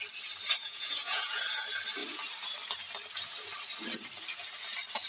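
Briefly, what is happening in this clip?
A fish head frying in hot oil in a blackened iron wok, sizzling steadily, while a metal spatula scrapes and clinks against the pan as it turns the fish.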